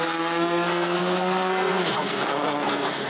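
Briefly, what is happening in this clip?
Racing cars' engines revving hard, the pitch climbing and dropping again and again through gear changes and braking as each car passes through the bends.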